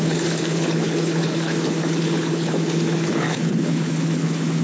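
Steady, even hum of a small boat's engine running at constant speed.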